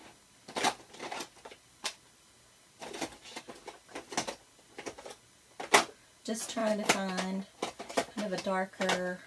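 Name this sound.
voice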